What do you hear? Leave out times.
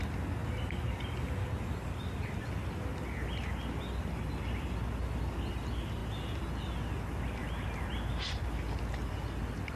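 Backyard outdoor ambience: a steady low rumble with small birds chirping in short snatches, and a few sharp pops from a paper-and-stick fire burning in a metal pot.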